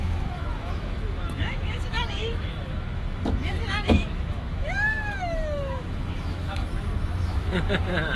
仁愛兒童公園, Banqiao Dist., New Taipei City - in the Park
in the Park, Traffic sound, Child, sound of the birds